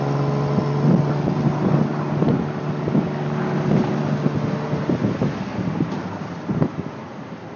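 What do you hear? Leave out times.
Tuk-tuk's small engine running under the open passenger cab.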